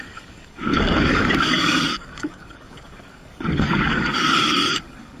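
Underwater noise: a sharp click at the start, then two loud bursts of water noise, each about a second and a half long and a few seconds apart.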